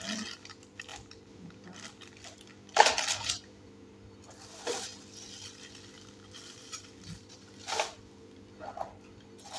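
Plastic packaging crinkling and rustling in short, irregular bursts as hands handle bagged accessories, the loudest burst about two and a half seconds in, over a faint steady hum.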